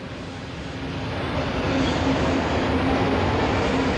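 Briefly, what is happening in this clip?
A Brussels metro train running through the station.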